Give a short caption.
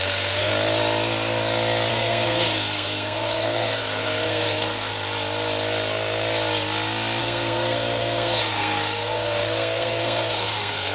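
Backpack four-stroke brush cutter fitted with a round circular-saw blade, cutting tall grass.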